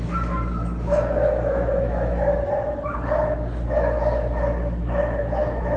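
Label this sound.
dog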